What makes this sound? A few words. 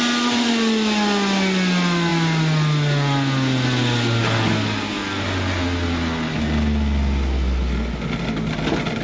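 juicer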